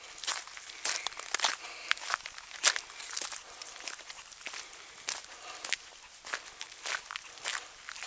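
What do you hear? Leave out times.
Footsteps crunching and scuffing on a stony dirt road at a steady walking pace.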